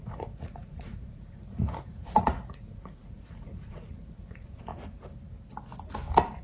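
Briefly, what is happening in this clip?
A puppy chewing and biting raw carrot: irregular crisp crunches as its teeth break the carrot.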